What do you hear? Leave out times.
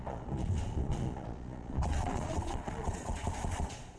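Airsoft guns firing in rapid bursts of sharp clicks.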